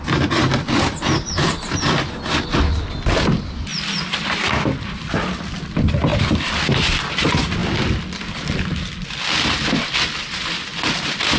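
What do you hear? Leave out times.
Unboxing an electric scooter: cardboard, polystyrene packing blocks and the scooter's parts knocking and scraping, with plastic wrap rustling, in an irregular run of knocks and rustles.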